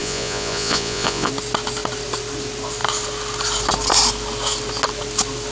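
Scattered sharp clicks and taps, about eight of them and irregularly spaced, the loudest about five seconds in, over a steady electrical hum with one constant tone.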